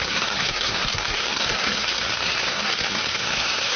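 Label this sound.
firecrackers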